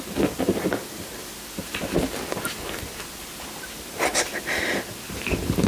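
Scuffling of a Siamese cat wrestling with a hand on sofa upholstery: irregular soft scrapes, rustles and bumps of paws and body on the fabric, busiest about four seconds in and again near the end.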